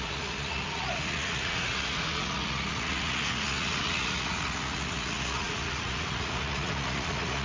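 Busy road traffic at close range: small minibus and van engines and motorcycles moving off past the roadside, over the low rumble of heavy diesel trucks coming up the road, a little louder near the end.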